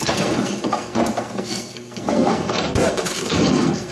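Plastic freezer drawer of a National refrigerator being pulled open, sliding and rattling, with two sharp knocks, one about a second in and a louder one about three seconds in.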